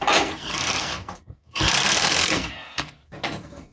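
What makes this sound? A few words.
drill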